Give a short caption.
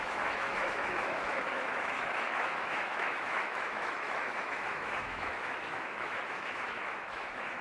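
Concert-hall audience applauding as the performers come on stage.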